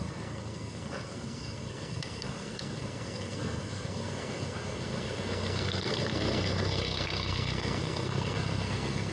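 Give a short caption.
Steady wind and road noise from a moving bicycle.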